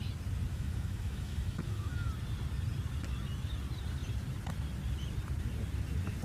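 A few sharp slaps of hands on a rubber ball as it is caught and thrown over the net, the loudest about two-thirds of the way in, over a low steady background rumble.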